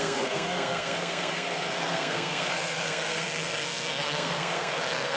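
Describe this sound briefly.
A pack of 116 cc two-stroke underbone racing motorcycles passing at full throttle. Many engines buzz at once, their pitches overlapping and sweeping up and down as the bikes go by.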